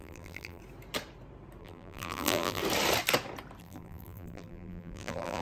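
Toy cars being handled: a sharp click about a second in, then a burst of clattering and rattling, and another shorter rattle near the end.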